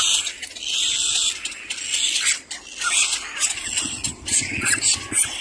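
Cormorant chicks giving hissing, rasping begging calls at the nest, in a run of noisy bursts that come sharper and louder in the second half.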